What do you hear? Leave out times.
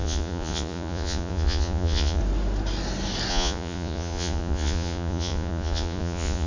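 Felt-tip permanent marker writing on paper in a run of short scratchy strokes with brief pauses, as boxes, arrows and circles are drawn. A steady low hum runs underneath.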